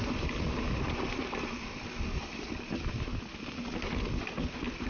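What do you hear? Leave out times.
Mountain bike ridden down a rocky dirt singletrack: tyres on dirt and stones, with many small knocks and rattles from the bike over the bumps, and a gusting low rumble of wind on the microphone.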